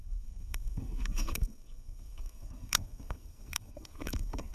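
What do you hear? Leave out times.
Lake water sloshing and gurgling around a camera held at and below the surface, heard muffled, with a steady low rumble and many irregular sharp clicks and knocks, as a hand moves a bass through the water.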